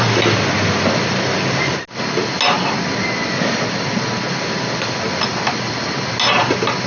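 Plastic measuring spoon clicking against a ceramic bowl while scooping beaten egg: a few light, separate taps, the clearest about two and a half seconds in and again near the end.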